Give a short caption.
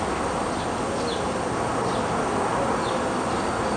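A flying insect buzzing, a faint wavering drone, over steady background hiss, with a few short, faint falling bird chirps.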